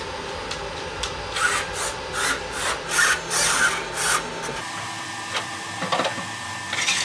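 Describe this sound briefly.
Hands handling a 3D-printed plastic model airplane: faint rubbing and scraping of fingers against the printed airframe, a string of short scratches.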